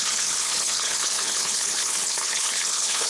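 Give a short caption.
Pieces of rohu fish frying in hot oil in a pan: a steady high sizzle.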